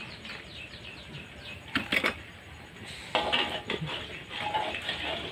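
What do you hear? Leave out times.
Metal spatula clinking and scraping in a wok as fried tempeh is lifted out of hot oil, with the oil crackling.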